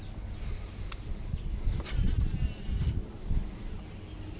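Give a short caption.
Wind rumbling on the microphone and rod-handling noise, with two sharp clicks.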